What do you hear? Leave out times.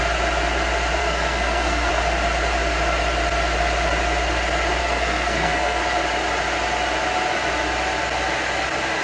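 Motor of an electric pig-feed delivery cart running steadily: a constant whine over a rushing noise as it moves feed out through its pipe and hose.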